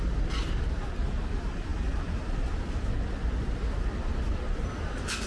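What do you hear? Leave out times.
Busy city street: a steady low rumble of road traffic.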